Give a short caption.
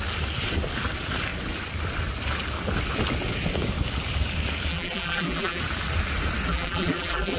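Wind buffeting the microphone as a steady low rumble, under an even hiss of monsoon rain on wet roads.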